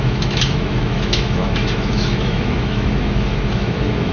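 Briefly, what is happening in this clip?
A steady low hum fills the room throughout, with faint, low voices now and then and a few soft clicks from handling a book.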